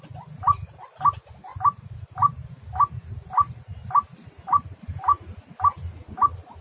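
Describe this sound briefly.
White-breasted waterhen (ruak-ruak) call repeated in a steady, monotonous rhythm.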